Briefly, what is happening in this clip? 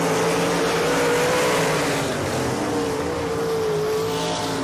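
Several winged sprint cars' V8 engines running hard together around a dirt oval, their pitch rising and falling continuously as the cars accelerate and back off through the laps.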